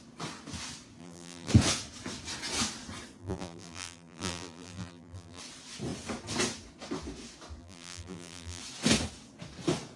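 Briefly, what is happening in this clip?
Irregular knocks, bumps and rustling as packages and goods are handled and set down while unpacking shipping boxes.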